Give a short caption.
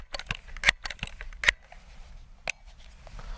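Crosman 1322 multi-pump pneumatic pistol being pumped by hand.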